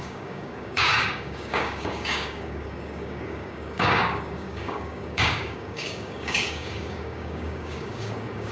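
Knife chopping through chicken backbone on a cutting board: six uneven chops, the heaviest about a second in and about four seconds in.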